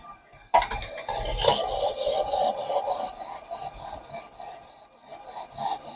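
Carrots being shredded by the rotating drum of a ZACME slicer/shredder attachment on a KitchenAid stand mixer: a rasping grind that starts about half a second in and fades off over the second half.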